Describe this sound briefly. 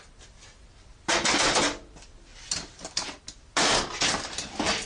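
Hard objects being handled, moved and set down.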